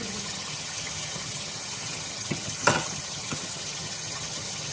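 Chicken pieces cooking in a thick spiced sauce in a pot on a gas burner, giving a steady sizzle. One sharp click about three seconds in.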